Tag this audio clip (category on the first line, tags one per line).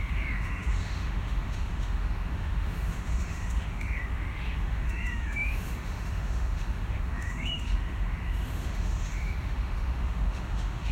Sound effects > Animals
field-recording
birds
nature